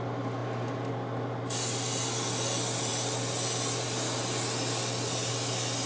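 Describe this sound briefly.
Grey primer being sprayed onto a plastic model in long hissing passes, stopping briefly several times between passes, over a steady low hum.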